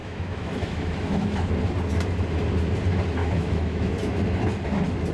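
Slow green passenger train running on its rails, heard from inside a carriage. A steady low rumble grows louder over the first couple of seconds, with faint wheel clicks now and then.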